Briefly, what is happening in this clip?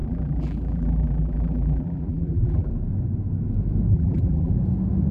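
Heavy truck's diesel engine running at low speed in slow, stop-and-go traffic: a steady low rumble heard from inside the cab, with a few light clicks.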